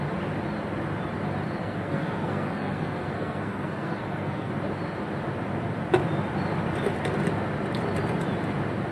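Steady outdoor background noise with faint bird calls. A single sharp click about six seconds in, then a few lighter clicks.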